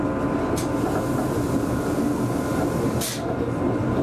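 Electric rack-railway train running, heard from the driver's cab: a steady drone of the drive and wheels with a steady whine over it, and two short hissing clicks, about one and three seconds in.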